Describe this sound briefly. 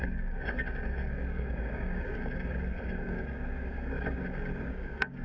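Suzuki V-Strom 1000's V-twin engine running at low speed, with a few sharp clicks along the way.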